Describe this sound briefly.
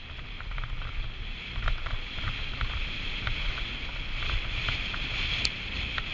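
A Santa Cruz Nomad full-suspension mountain bike rolling fast down a rough dirt singletrack, heard on a bike-mounted action camera: a steady rumble of wind buffeting the microphone and tyres on dirt, with frequent knocks and rattles as the bike hits bumps.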